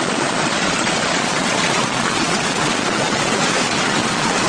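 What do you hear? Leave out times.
Running water at a swimming pool, a steady even rush with no break.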